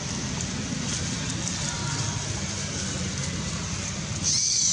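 Steady low outdoor rumble with a brief high hiss about four and a half seconds in.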